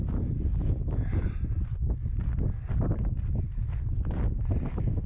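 Wind buffeting a handheld camera's microphone: a loud, continuous low rumble broken by irregular light knocks.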